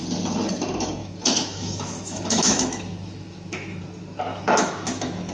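A handful of light metallic clicks and taps from a steel wire frying spoon knocking against a steel kadai and plate as fried murukku are lifted out of the oil. Under them are a faint frying sizzle and a steady low hum.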